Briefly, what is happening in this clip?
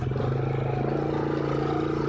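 Four-wheeler (ATV) engine running while riding.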